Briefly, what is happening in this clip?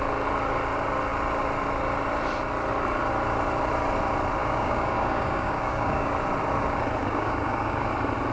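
Suzuki DR-Z400S single-cylinder four-stroke engine running at a steady speed while riding through deep black volcanic sand, under a steady rush of wind and road noise.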